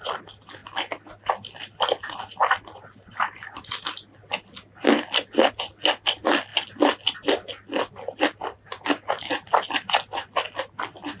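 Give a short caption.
Close-miked eating: a person biting and chewing food by mouth, with a quick, dense run of wet clicks and crunches.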